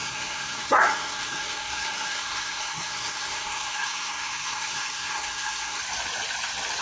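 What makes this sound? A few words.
dog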